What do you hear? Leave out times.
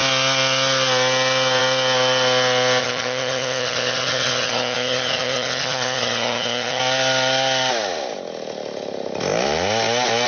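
Stihl two-stroke chainsaw at high revs cutting into a large log round, its pitch wavering as the chain bites into the wood.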